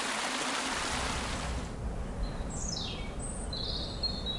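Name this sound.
stream and bird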